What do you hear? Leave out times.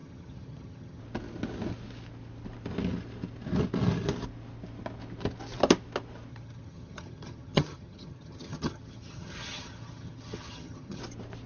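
A cardboard shipping box being opened by hand: the packing tape is slit along the seam with a key, the flaps are pulled open and the plastic-wrapped contents handled, giving irregular scrapes, tearing, crinkling and sharp knocks.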